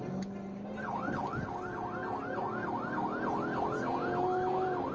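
Police car siren in yelp mode: a rapid rising-and-falling wail, about three sweeps a second, starting about half a second in.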